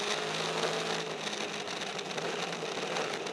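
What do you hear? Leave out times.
Dirt-track race car engine running hard, heard from an onboard camera inside the cockpit, its pitch wavering up and down as the throttle comes off and goes back on through the corners. A rough, buzzing drone with dirt and wind noise mixed in.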